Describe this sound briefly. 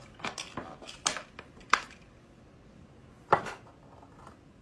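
Plastic water bottle handled with a series of sharp clicks and crinkles.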